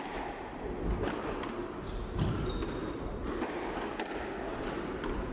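A squash rally: the hard rubber ball is struck by rackets and hits the court walls in a quick, uneven series of sharp smacks, roughly one or two a second, over steady background noise.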